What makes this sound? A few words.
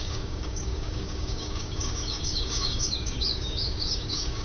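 bird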